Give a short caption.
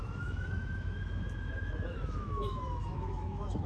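Emergency vehicle siren in a slow wail: one tone sweeps up quickly, holds.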